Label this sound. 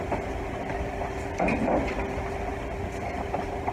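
bottle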